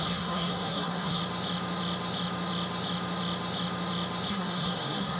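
Insects chirping in a steady pulsing rhythm, about three pulses a second, over a steady low hum.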